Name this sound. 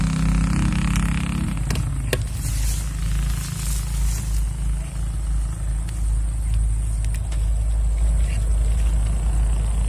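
engine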